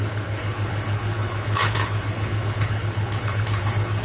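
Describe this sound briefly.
Scattered sharp metallic clicks and knocks as small steel-headed hammers are handled and set down on a table.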